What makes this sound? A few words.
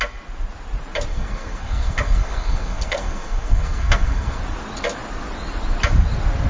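clock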